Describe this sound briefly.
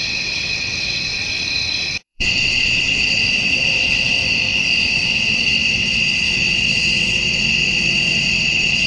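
Steady, high-pitched chorus of night insects such as crickets.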